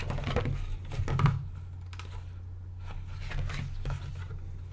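Paper pages of a hardcover art book being turned and smoothed by hand, with soft rustling sweeps in the first second and a half and again near four seconds.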